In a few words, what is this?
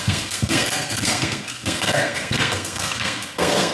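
metal parts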